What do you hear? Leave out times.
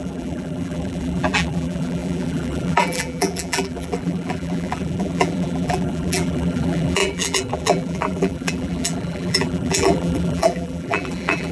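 Phillips screwdriver tightening screws into an antenna feed bracket: irregular light clicks and taps of the tool on the screw heads and bracket, over a steady low hum.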